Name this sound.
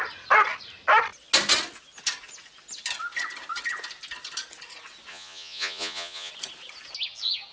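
dog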